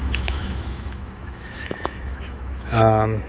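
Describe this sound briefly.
Insects trilling at one high, steady pitch, typical of late-summer crickets.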